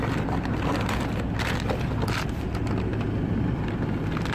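Foil wrapping and cardboard injector boxes rustling and crinkling as they are handled, with two louder crinkles about a second and a half and two and a half seconds in, over a steady low hum.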